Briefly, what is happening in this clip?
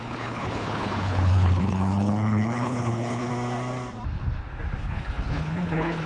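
Rally cars driven flat out on a stage, their engines revving hard. The engine note repeatedly climbs and drops as gears are changed. The sound cuts abruptly between several passing cars.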